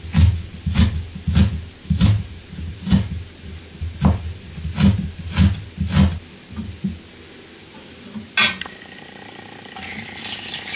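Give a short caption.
Kitchen handling sounds: about a dozen soft pats and knocks as a small yamame trout is dabbed dry with paper towel on a stainless-steel counter.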